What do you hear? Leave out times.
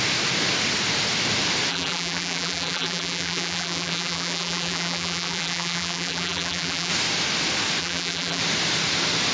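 Blast furnace cast house during hot-metal tapping: a loud, steady rushing noise as molten iron streams out and throws sparks.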